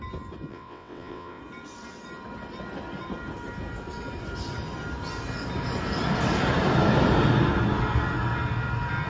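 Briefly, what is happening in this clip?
Coaster commuter train rolling away from the station.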